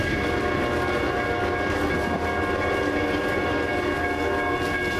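Amtrak passenger train pulling away, its cars rolling by on the rails, with a steady chord of several tones held throughout over the rumble.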